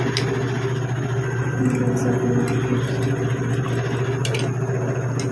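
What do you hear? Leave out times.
Pan of pork simmering in its marinade on a stove, over a steady low hum.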